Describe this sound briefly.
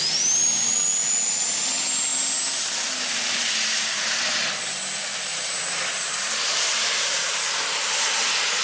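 Super stock diesel pulling tractor running flat out under load as it pulls the sled.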